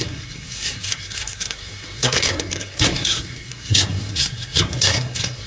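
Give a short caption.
A pointed metal hand tool scraping and picking at hardened resin and rust in the bottom of a steel hull, in irregular short strokes and taps, over a steady low hum.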